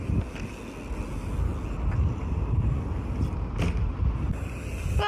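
Electric mountain bikes rolling past over tarmac, with an uneven low rumble of tyres and wind on the microphone and a sharp click about four seconds in. Near the end a short voice call that falls in pitch.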